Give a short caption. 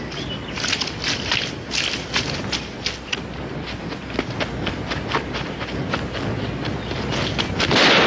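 Boots scuffing and clattering over rock and gravel as someone scrambles between boulders.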